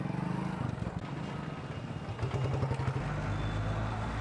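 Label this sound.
motorcycle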